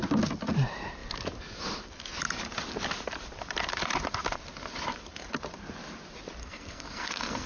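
Irregular rustling, crinkling and crunching of ice-fishing gear handled on snow, with a foam bait box and its lid moved about.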